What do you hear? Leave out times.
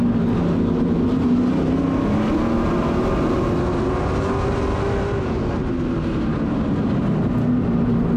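Race truck engine heard on board, loud and continuous.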